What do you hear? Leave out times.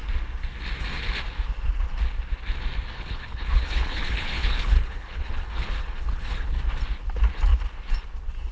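Mountain bike riding over dirt and slickrock trail, with wind buffeting the camera microphone as a constant low rumble. Tyre and bike rattle over the rock swell and fade in surges.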